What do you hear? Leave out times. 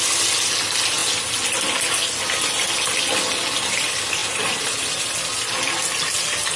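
Skinless longganisa sausages sizzling in hot oil in a frying pan: a steady hiss with fine crackling.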